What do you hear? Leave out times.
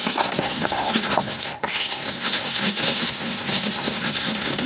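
Pumie pumice scouring stick scraping back and forth in quick strokes on a glass-ceramic cooktop, grinding off burnt-on carbon build-up, with two brief breaks.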